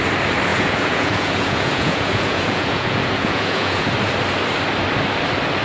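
Steady hissing background noise with no distinct events: room noise with no voice.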